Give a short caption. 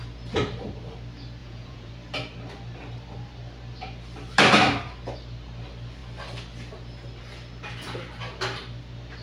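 Kitchen handling sounds: scattered clicks and knocks of pots, pans and cupboards being moved.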